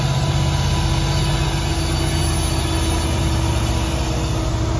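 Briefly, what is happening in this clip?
Diesel freight locomotive engine running steadily.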